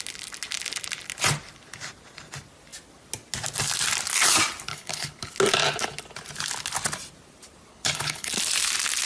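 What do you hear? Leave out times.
Green slime packed with small foam beads being poked, stretched and pressed by hand: dense crackling and crinkling of the beads, in several stretches with a few short pauses.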